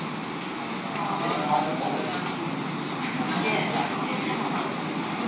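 Steady background noise of a computer classroom, with faint, indistinct voices under it.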